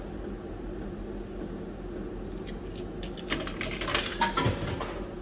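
Steady hum from a bar slot machine. About two and a half seconds in, a quick run of sharp clicks and metallic clatter lasts a couple of seconds, typical of a coin dropping through the machine's coin slot and being credited.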